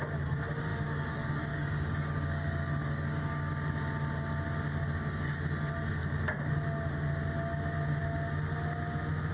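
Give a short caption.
2007 Hitachi ZX350LC-3 excavator's diesel engine running steadily with a deep hum.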